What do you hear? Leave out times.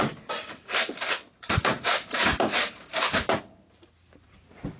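Toy foam-dart blaster fired over and over.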